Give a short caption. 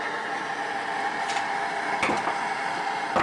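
Hand-held gas torch flame hissing steadily while heating a copper seam for soft soldering, with a few short sharp metallic taps.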